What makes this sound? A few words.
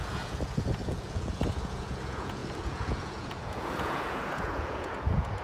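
jet airliner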